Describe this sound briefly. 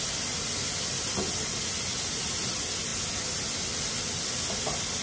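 A steady hiss with a few light knocks scattered through it.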